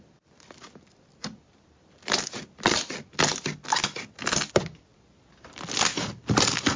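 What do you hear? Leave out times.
Hands squeezing and kneading slime.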